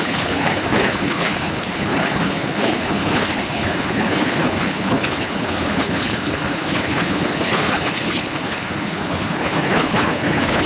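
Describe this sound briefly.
Demolition excavator's crusher jaws working into a concrete building: continuous crunching and clattering of breaking concrete and falling rubble, with a steady drone underneath.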